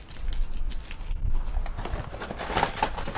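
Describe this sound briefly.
Cardboard trading-card hobby box being opened and its foil card packs handled and torn open: a run of taps, clicks and crinkling foil, with a steady low hum underneath.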